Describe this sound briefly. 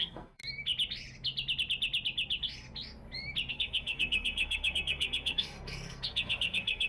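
White-rumped shama (murai batu) singing.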